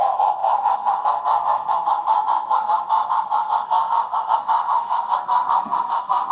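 O scale model steam locomotive's sound chuffing rapidly and steadily, about six exhaust beats a second, over a continuous pitched hum as it pulls a string of empty log cars.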